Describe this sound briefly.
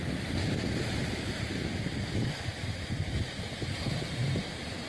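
Small sea waves breaking and washing over rocks and up a sandy beach, with wind buffeting the microphone in uneven gusts.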